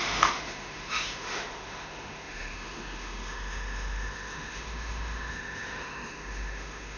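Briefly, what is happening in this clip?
Cut-throat razor scraping across a lathered, shaven scalp in short strokes.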